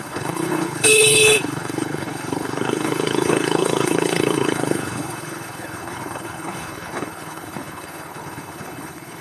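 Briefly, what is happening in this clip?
Small motorbike engines running steadily on the move.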